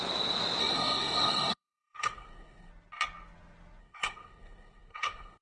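Steady hiss with a thin high tone that cuts off about one and a half seconds in, followed by four sharp clock ticks, one a second.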